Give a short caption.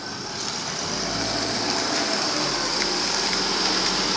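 A Subaru Outback wagon's engine and tyres approaching slowly through snow and up the driveway, growing steadily louder as the car pulls in close.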